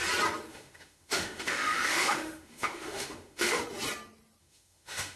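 Metal slotted spoon scraping and rubbing across the bottom of an aluminium pot that holds hot oil and whole spices, in about five rasping strokes, the longest about a second, with short pauses between.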